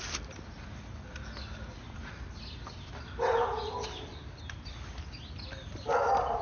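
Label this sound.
animal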